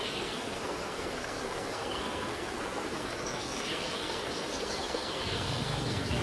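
Steady outdoor background hiss with no distinct source, with a few faint high bird chirps about three and a half to four and a half seconds in.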